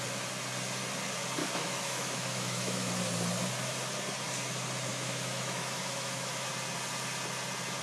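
Wheeled demolition excavator's diesel engine idling with a steady low hum, swelling briefly about three seconds in. A short loud hiss comes near the end.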